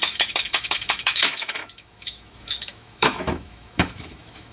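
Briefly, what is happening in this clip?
Metal electric-motor parts handled on a workbench.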